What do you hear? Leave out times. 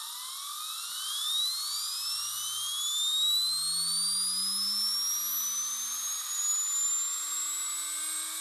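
Small model turbine run on compressed air: a hiss of air.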